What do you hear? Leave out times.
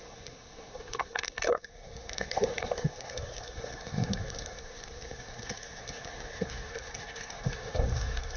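Water heard through a submerged camera: muffled sloshing and gurgling with low surges and a faint steady hum.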